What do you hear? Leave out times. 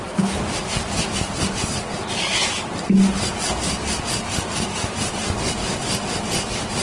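Wooden rolling pin rolling chapathi dough back and forth on a floured countertop: a steady run of rhythmic rubbing strokes.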